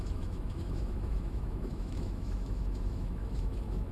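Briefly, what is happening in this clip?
Steady low rumble of a vehicle driving slowly on gravel, heard from inside the cabin.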